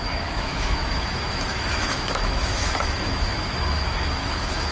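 Folded sheet of paper handled quietly: a few soft paper clicks and rustles, over a steady faint high-pitched background whine.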